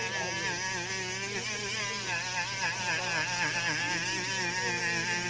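Small handheld rotary tool spinning a buffing wheel against a carbon-fibre surface, its motor whine wavering up and down in pitch as the wheel is pressed and eased.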